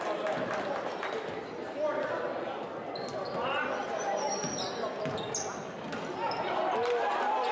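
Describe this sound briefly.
Basketball dribbled on a hardwood gym floor during play, bouncing repeatedly, with voices echoing in the gym.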